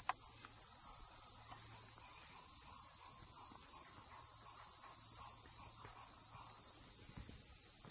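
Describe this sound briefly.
A chorus of insects keeps up a steady, high-pitched drone, with a few faint ticks scattered through it.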